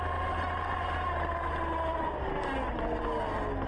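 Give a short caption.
Caterpillar 299D XHP two-speed compact track loader running under load, its engine and drive note rising and falling with the work.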